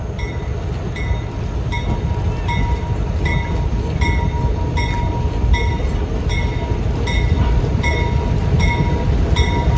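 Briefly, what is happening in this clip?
Small diesel switcher locomotive approaching slowly with a train, its engine and rail rumble growing steadily louder.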